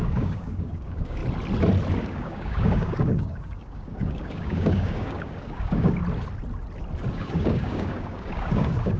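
Rowing shell under way on the water: water rushing and splashing along the hull, swelling and easing in a repeating rhythm with low knocks every second or two as the oars take each stroke.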